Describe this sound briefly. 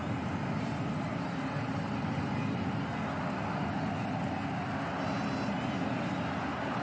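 A steady, even background noise with no speech, strongest in the low and middle range and unchanging in level.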